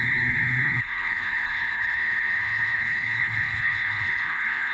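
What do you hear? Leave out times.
Formula BMW single-seater's 1.2-litre four-cylinder engine heard from the cockpit, the car pulling away and revving up through the gears, its pitch rising and falling again and again.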